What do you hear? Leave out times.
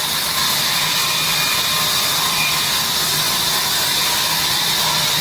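Large vertical band saw running and cutting through a big log: a steady, even hiss with a faint low hum beneath.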